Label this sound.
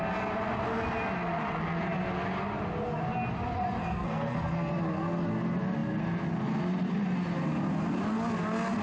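race car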